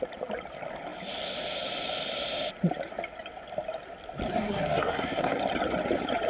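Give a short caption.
Scuba regulator breathing underwater.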